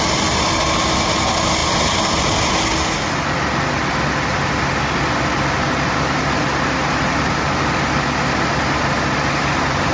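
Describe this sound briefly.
Fire apparatus engines and pumps running steadily with a low hum, mixed with the rushing of water streams from hoses and an aerial master stream.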